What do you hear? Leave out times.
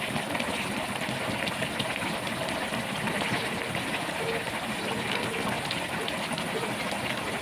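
A plastic curry roux sachet crinkling and rustling in the hands, in short sharp bursts. After a sudden cut, a pot of pork and vegetable broth boils at a steady, even bubble, with one light tap a little after the cut.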